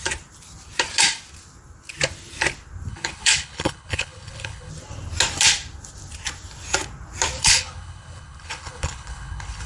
Sound effects > Objects / House appliances
TOOLGrdn-Samsung Galaxy Smartphone, CU Pruners, Cut, No Branch, Crab Claws Nicholas Judy TDC
Pruners cut, no branch. Also useful for crab claws or pinchers.
claws, crab, cut, foley, Phone-recording, pinchers, pruners